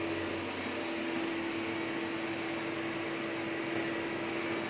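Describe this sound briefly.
Fendt 722 Vario tractor heard from inside its cab while working with a 6 m Amazone rotary harrow: a steady drone of its six-cylinder diesel under load, with a steady hum over an even whooshing noise.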